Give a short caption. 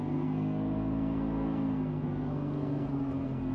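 Outboard motor of a small fishing boat running steadily.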